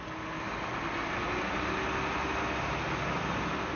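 Volvo concrete mixer truck's diesel engine running as it drives slowly up a street, a steady rumble that swells slightly in the first second and then holds.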